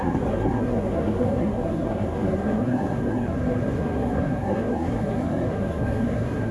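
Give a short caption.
Airbus A321-231 cabin noise on landing.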